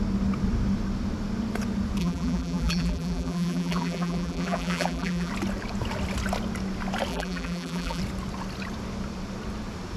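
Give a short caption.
A steady engine drone that slowly fades away.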